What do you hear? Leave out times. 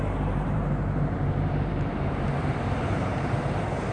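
A string of vintage cars and hot rods driving past one after another, their engines running and revving as they pull away, the engine note rising and falling with each car.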